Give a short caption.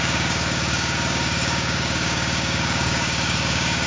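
Small petrol-engine water pump running steadily at one speed, drawing water out of the excavated pool through its hoses.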